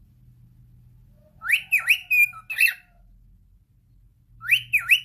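Male cockatiel whistling a short phrase of quick rising and falling notes with a held note, twice, about one and a half and four and a half seconds in.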